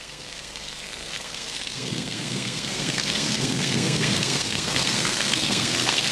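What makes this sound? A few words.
rain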